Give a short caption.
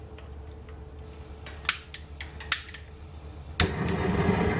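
Water from a garden hose pouring into a galvanized metal tub.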